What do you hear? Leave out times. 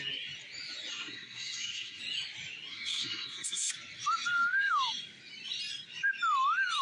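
Parakeets in an aviary chattering and calling continuously.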